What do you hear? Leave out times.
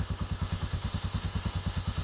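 Royal Enfield Himalayan's 411 cc single-cylinder engine idling steadily, heard at its stock exhaust as an even, rapid run of pulses.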